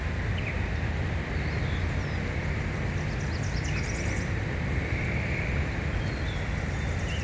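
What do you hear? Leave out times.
Steady outdoor ambience beside floodwater: a continuous low rumble, with short high bird chirps here and there.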